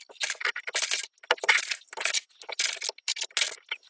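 Plastic LEGO bricks clicking and clattering as pieces are handled in trays and pressed together: a quick run of sharp clicks with short gaps between them.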